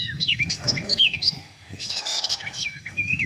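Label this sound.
bird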